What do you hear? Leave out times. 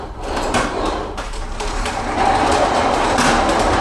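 Full-size 3D-printed R2-D2 replica driving on a concrete floor: its drive motors whine and its wheels roll.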